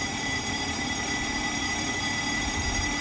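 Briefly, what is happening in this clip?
Vietnam Railways D19E diesel locomotive approaching slowly along the track, its engine running, under a steady high-pitched whine that does not change; no horn sounds.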